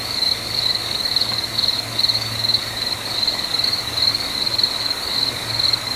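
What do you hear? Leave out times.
Night insects chirring in a steady, rapid, high-pitched pulse.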